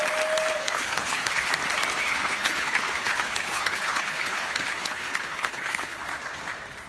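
Audience applauding, dense clapping that slowly dies down toward the end, with a single sharp click just before it stops.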